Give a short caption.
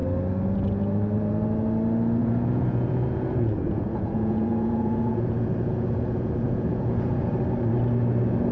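Kawasaki H2 SX SE's supercharged inline-four with an Akrapovič exhaust, heard while riding.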